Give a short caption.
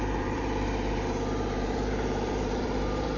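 Tractor with a vibrating roller running over crushed brick and concrete rubble, compacting it: a steady low drone from the vibrating drum under the tractor's diesel engine.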